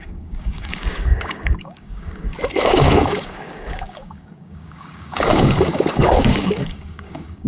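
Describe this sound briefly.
A hooked bass splashing and thrashing at the water's surface beside a kayak during the fight, in separate bursts.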